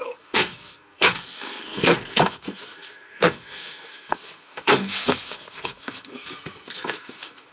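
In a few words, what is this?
plastic shelf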